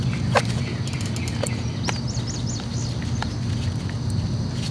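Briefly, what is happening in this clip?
Light clicks and taps as a hand pump is screwed onto a plastic gear-oil bottle.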